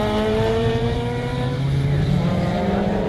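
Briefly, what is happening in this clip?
Several touring car engines at racing speed passing through a corner on a wet circuit, their overlapping engine notes rising and falling as the drivers brake, shift and accelerate, over a steady rushing noise.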